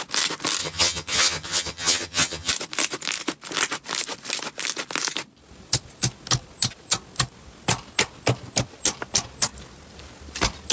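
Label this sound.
slime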